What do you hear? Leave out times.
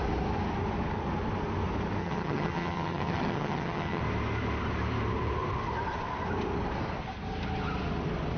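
Rental kart's engine heard onboard during a race. The pitch rises and falls as it accelerates out of corners and eases off into them.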